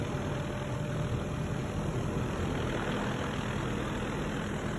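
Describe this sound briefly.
Helicopter turbine engine and rotor running steadily, heard from inside the open, doors-off cabin with air rushing past, as the aircraft comes down onto a grassy landing site.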